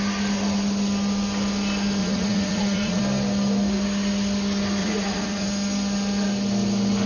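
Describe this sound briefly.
5-axis CNC router spindle running at steady speed and milling a block held in a vise, a constant hum with steady higher whine tones over the hiss of cutting.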